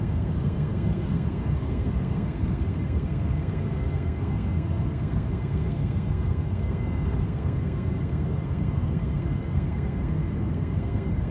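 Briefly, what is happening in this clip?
Jet airliner's turbofan engines and airflow heard from inside the passenger cabin during the climb after takeoff: a steady low rumble with a thin, steady high whine above it.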